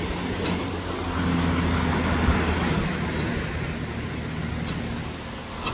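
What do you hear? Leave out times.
Road traffic going by: a steady rush of tyre noise.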